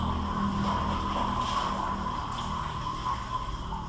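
Steady faint background hum and hiss, with no speech: the room and recording noise of a screen-recorded narration.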